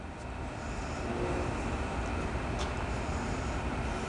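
A steady low rumble that swells up over the first second and then holds, with a few faint clicks.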